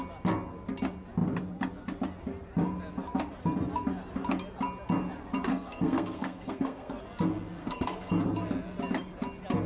Demonstration, Budapest - Walking in the Underground
The Demonstration (see other recordings next to this one) for Ahmed by Migszol is walking down some stairs and 'vanishes' under the street.